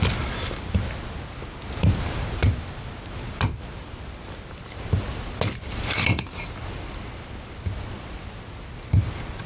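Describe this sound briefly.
Dull axe chopping and splitting small upright pieces of fatwood (resin-soaked pine stump wood): a long series of sharp, irregularly spaced chops, sometimes two or three in quick succession.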